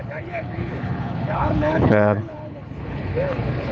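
Background talk from several people, with one voice clearer about two seconds in, over a steady low rumble.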